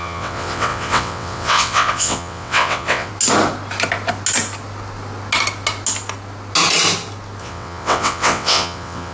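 Hex key and steel bolts clinking as the bolts of a scooter's drive belt (CVT) cover are loosened: an irregular string of sharp metallic clicks and clinks, some ringing, with a longer clatter about six and a half seconds in.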